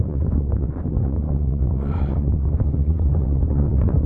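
Wind buffeting a phone microphone, making a loud, steady low rumble.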